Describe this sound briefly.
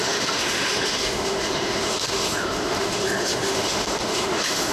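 Wet squelching and dripping as thick marinade is worked by gloved hands over a crocodile carcass.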